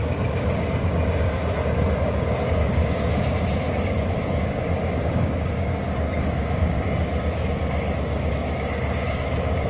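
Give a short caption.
Diesel locomotive engine idling steadily.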